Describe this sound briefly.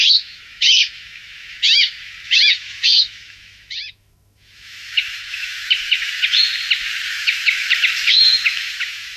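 Brambling calls.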